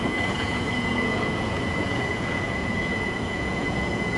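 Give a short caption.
Southern Class 377 Electrostar electric multiple unit running into the platform and braking.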